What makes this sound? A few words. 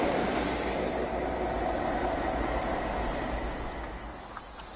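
steam train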